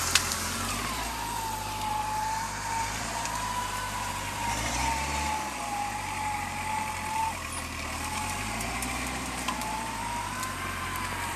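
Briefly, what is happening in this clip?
Off-road 4x4 engine running and revving under load, with a high whine that wavers up and down in pitch throughout.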